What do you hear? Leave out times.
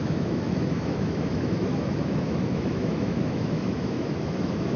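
Steady low rush of water flowing through the dam channel, an even noise with no breaks.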